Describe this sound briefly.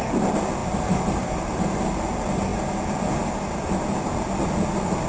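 Comeng electric suburban train running between stations, heard from inside the passenger carriage: a steady low rumble from the running gear on the rails.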